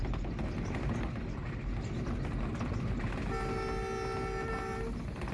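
Train running with a steady rumble of wheels on rails. About three and a half seconds in, the ZCU-20 diesel locomotive's horn sounds one steady multi-tone blast lasting about a second and a half.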